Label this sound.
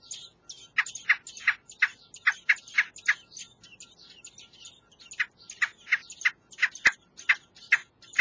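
bird chicks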